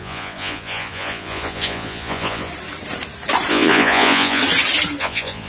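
A wet cloth rubbing over a motorcycle, with small scuffs and clicks. About three seconds in comes a burst of splashing as the cloth is dunked and swished in a bucket of water, lasting a little over a second.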